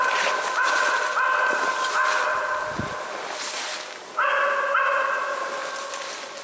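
West Siberian Laika hunting dog barking out of sight: a run of four barks, a pause, then two more about four and a half seconds in, each bark trailing off.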